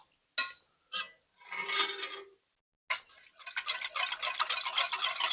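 A few light clinks of a ladle on a glass bowl, then, from a little past halfway, a wire whisk ticking rapidly against the glass bowl as hot broth is whisked into sour cream to temper it so it won't curdle.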